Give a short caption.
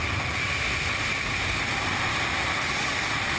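Steady, loud rush of freefall wind buffeting a helmet-mounted action camera's microphone.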